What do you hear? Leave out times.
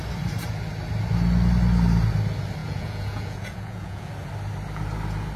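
Diesel engine of a loaded dump truck labouring as it pulls through mud.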